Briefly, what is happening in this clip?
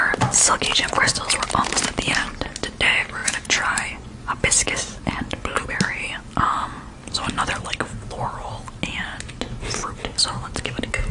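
Close-up whispering into a microphone.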